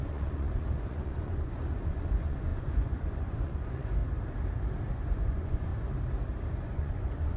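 Steady low road rumble inside a moving car's cabin on the freeway: tyre and engine noise with no change in pace.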